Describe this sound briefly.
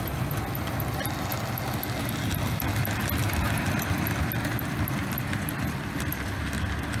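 00 gauge model freight train running past on the layout.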